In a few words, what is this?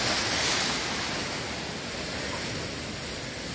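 ocean waves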